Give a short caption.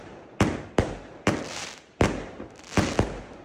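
Consumer firework battery firing its finale.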